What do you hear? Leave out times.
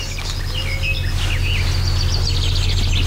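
Outdoor ambience of small birds chirping.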